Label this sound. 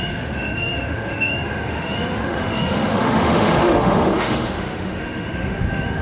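crossing bell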